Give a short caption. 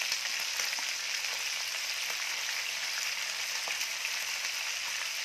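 Raw chicken pieces sizzling in hot oil in a frying pan with lemongrass as they are spooned in: a steady hiss with occasional sharp clicks.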